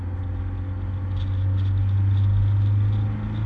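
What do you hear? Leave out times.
Renault Duster Oroch pickup driving on the open road: a steady low engine and road hum that slowly rises in pitch and grows louder as the car gathers speed.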